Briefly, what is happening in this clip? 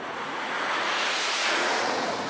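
Jet engines running on an aircraft carrier's flight deck.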